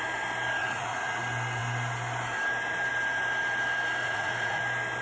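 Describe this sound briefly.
Hand-held craft heat tool blowing steadily, its hot air played over wet epoxy to make the white ink run and break up.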